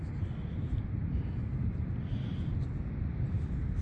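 Steady low rumble of handling noise on a hand-held phone microphone as it is moved, with a few faint scuffs.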